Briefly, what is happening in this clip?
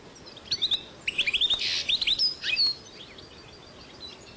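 European goldfinch × canary hybrid (goldfinch mule) singing.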